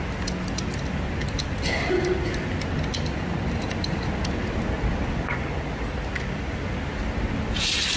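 Light clicks and taps of hand-tool work over a steady low hum, then a short, loud hiss near the end.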